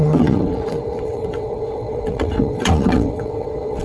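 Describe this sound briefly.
Channel-lock pliers clicking and knocking against the fitting as the replacement air vent's threaded cap on a tankless water heater's circulator pump is tightened down. There are a few separate clicks.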